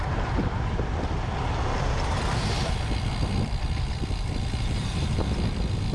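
Wind buffeting the microphone of a camera on a moving road bike, a steady low rumble. A higher hiss joins about one and a half seconds in and cuts off suddenly near the end.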